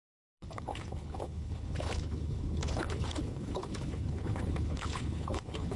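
Sound starts suddenly about half a second in: a steady low rumble with frequent short water splashes and slaps on top.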